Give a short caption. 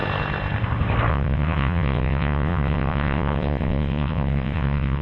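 Bell UH-1 Huey helicopter in flight, its main rotor beating in a rapid, steady pulse over the turboshaft engine's drone.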